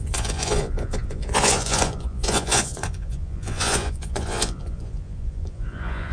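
Metal costume-jewellery chain handled between the fingers, giving light, irregular clinks and rustles in short clusters as the links and beads knock together.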